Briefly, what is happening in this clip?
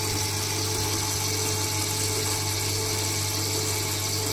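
Handmade coil-winding machine running steadily as it winds enamelled copper wire onto a Tesla coil form, giving a constant low hum with a fine whirring on top.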